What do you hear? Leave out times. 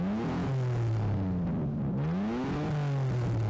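Nissan Cefiro A31's engine being revved hard again and again through its exhaust.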